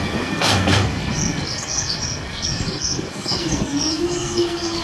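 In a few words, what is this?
freight train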